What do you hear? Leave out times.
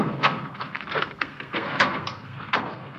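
Irregular knocks, thuds and clatters, many in quick succession, from soldiers with rifles pushing through a doorway and moving about a building.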